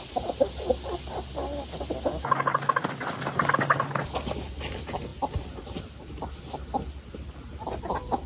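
Chickens clucking quietly in a steady run of short clucks, briefly higher and brighter about two and a half to three and a half seconds in.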